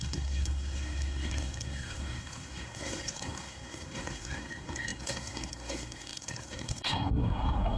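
Wood fire smouldering under green spruce boughs, hissing softly with scattered crackles and pops. Near the end the sound changes abruptly, with one thump.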